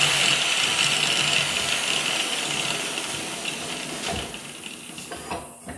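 Angle grinder that has just cut through a steel pipe, running down, its steady sound fading away over about six seconds. A few light metal knocks follow near the end.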